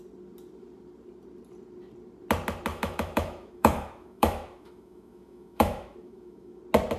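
Mixing utensil knocking against a mixing bowl as cookie dough is stirred: a quick run of clicks a little after two seconds in, three single knocks, then another quick run near the end.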